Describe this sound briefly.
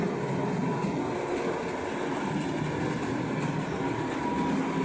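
Diesel locomotive running light past at low speed: a steady engine drone whose tone shifts a little in pitch as it passes, with rail noise underneath.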